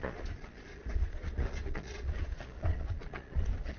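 Footsteps going down a flight of stairs: a series of dull low thuds about every half second to second, with faint handling noise from the camera.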